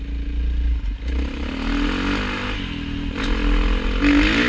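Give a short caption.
A motor vehicle's engine running under way, its pitch rising and falling with the throttle over a steady low rumble, with rattling and several short bursts of noise.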